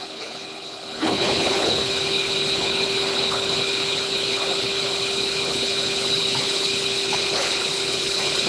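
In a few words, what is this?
machinery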